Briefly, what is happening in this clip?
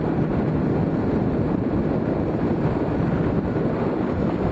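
Kawasaki ZX-6R sport bike riding at speed through curves, its inline-four engine running steadily under heavy wind rush on the microphone.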